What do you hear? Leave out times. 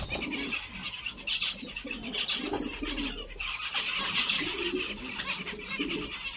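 A flock of zebra finches calling continually with short, high, nasal beeping calls as they feed, with lower cooing calls underneath.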